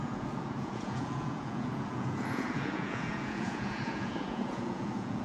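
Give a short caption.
A steady, low rumbling noise with no distinct events.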